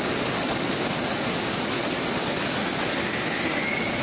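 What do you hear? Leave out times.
Steady din of pouch-packaging line machinery and conveyors running, a dense, loud hiss.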